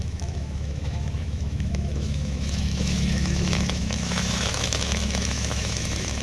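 Onions and masala paste sizzling in hot oil in a metal wok. The sizzle grows louder from about three seconds in as a steel spatula stirs and scrapes the pan, and it is loudest just before it cuts off.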